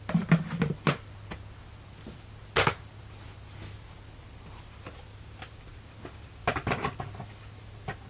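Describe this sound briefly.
Sparse handling noises.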